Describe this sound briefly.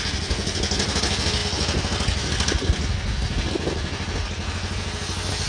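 1925 Vulcan narrow-gauge steam locomotive moving slowly, with repeated bursts of steam hiss over a steady low rumble.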